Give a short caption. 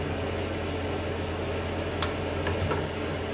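Steady mechanical hum like a fan or air conditioner.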